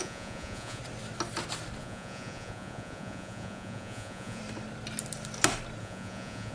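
A few light knocks and clicks as a loaf of cold-process soap is pushed and set along the wooden bed of a wire soap cutter, the sharpest about five and a half seconds in, over a steady background hum.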